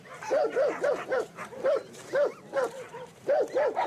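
Dogs barking repeatedly, about a dozen short barks in quick, uneven clusters.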